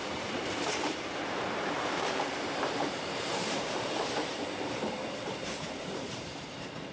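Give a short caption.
Two-car diesel multiple unit passing close by.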